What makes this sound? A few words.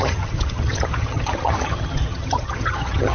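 kayak paddle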